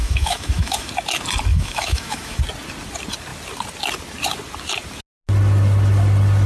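Alpaca chewing close by: scattered, irregular crunches and clicks for about five seconds. After a short break comes a steady low hum.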